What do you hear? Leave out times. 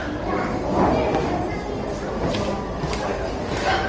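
Several irregular sharp slaps and stamps from a Five Ancestor Boxing (Ngo Cho Kun) form performed on a hard tiled floor, ringing in a large hall, over background talk from onlookers.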